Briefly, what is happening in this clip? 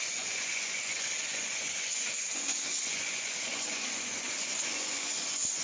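Plastic bottle-cap folding and cutting machine running.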